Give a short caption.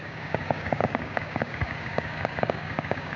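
Fireworks going off: a dense, irregular run of sharp bangs and crackles from aerial shells, with a continuous crackling hiss between the louder reports.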